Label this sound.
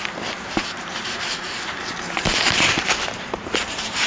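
handling noise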